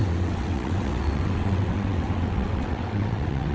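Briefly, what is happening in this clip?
Steady city road traffic: cars and buses driving past with a continuous low engine hum and tyre noise.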